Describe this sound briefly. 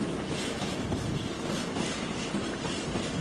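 Freight train wagons rolling past, wheels clicking over the rail joints.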